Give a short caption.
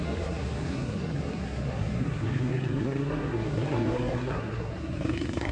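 Jeepney's diesel engine running as it pulls away from the curb.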